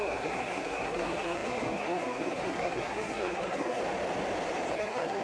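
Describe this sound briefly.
Metro-North M8 electric multiple-unit train running through the station at speed without stopping.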